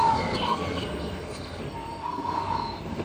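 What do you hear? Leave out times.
Birds chirping and twittering over outdoor ambience.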